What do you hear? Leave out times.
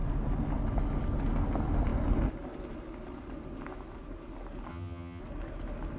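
Low rumble of a van's engine and road noise as it rolls slowly along a gravel road.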